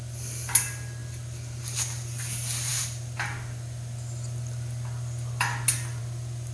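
Shocker manual rotary screen printing press being turned, giving about half a dozen irregular metallic clicks and knocks: the press is hitting somewhere in its rotation, a spot the owner cannot locate. A steady low hum runs underneath.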